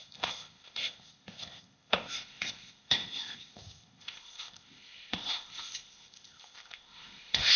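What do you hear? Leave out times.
Chef's knife scraping chopped red onion across a wooden cutting board and into a metal pan, in irregular scrapes and knocks.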